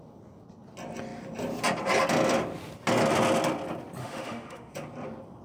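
Metal scraping and rubbing in a few irregular bursts, loudest a little after two and a half seconds in, as pliers work a gas water heater's thermocouple back into its pilot burner bracket; the fit is stiff and rusty.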